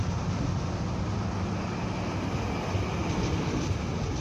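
GO Transit bilevel commuter train passing close by: a loud, steady rumble of steel wheels on the rails, with a few faint clicks near the end.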